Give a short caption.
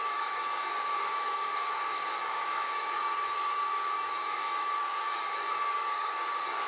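Steady electric motor whine from radio-controlled model machinery, holding one even pitch throughout.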